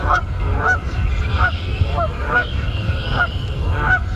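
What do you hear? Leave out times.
A flock of geese honking steadily.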